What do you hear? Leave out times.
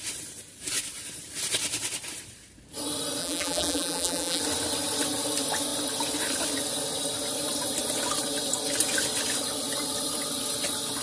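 A wet microfibre cloth scrubbing a frying pan in short bursts of strokes with pauses.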